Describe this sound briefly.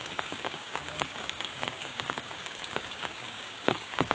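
Steady rain hiss with many sharp raindrop ticks close by, over a swollen river in flood.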